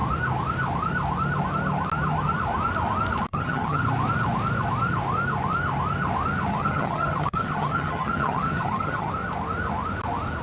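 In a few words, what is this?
siren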